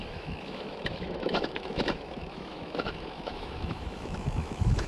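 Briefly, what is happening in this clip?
Mountain bike being ridden along a dirt trail: steady tyre and wind noise with frequent knocks and rattles over bumps.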